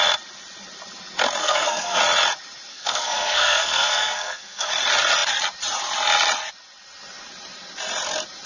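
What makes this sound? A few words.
wood lathe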